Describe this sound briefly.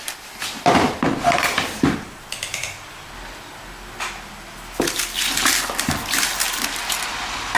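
Crushed green olives tipped into an empty plastic bucket.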